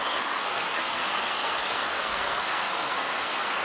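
Creek water rushing steadily over rocks and shallow rapids. The creek is running with snowmelt runoff.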